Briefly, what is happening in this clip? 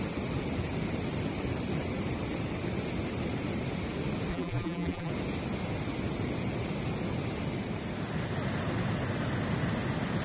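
Karst springs in flood: water gushing from a cliff and pouring over a stepped weir, a loud steady rushing with no let-up. The sound dips briefly and shifts in tone a few times as one shot of the water gives way to another.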